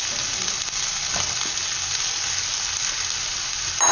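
Soya chunks frying with onion and tomato in hot oil in a pan: a steady high sizzling hiss. Near the end, a brief clatter with a short metallic ring.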